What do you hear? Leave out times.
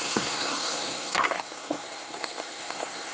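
Homebrew 40-metre regenerative receiver's speaker putting out steady static hiss with several faint steady whistle tones.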